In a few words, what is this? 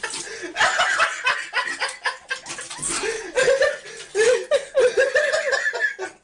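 laughter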